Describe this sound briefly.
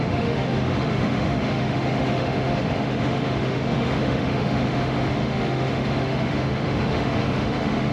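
Motorcycle engine running at a steady cruising pace with heavy wind and road noise while riding; the engine note holds constant throughout.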